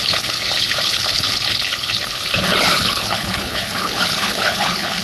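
Sliced onions sizzling as they fry in hot oil in a metal pot, stirred with a steel ladle. The sizzle grows louder about halfway through.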